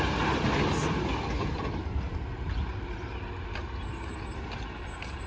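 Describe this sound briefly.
Rear-loader garbage truck's diesel engine pulling away and driving off.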